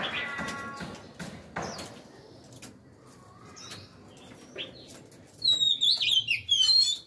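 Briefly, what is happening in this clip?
Caged oriental magpie-robin flapping and hopping about its cage: repeated wing flaps and short knocks against the perches and bars, with soft chirps.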